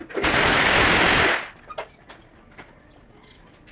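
Power drill running in one loud burst of about a second, drilling overhead into the aluminium sliding-door frame, with a few small knocks afterwards.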